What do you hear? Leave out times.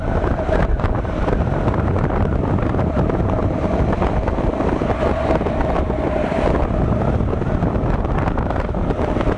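Honda motorcycle on the move: loud, steady wind rush over the microphone mixed with the engine's running note, which wavers a little in pitch as the speed changes.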